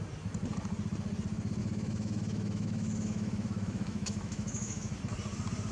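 A small engine running steadily, a low pulsing hum that does not change, with a few brief high chirps over it.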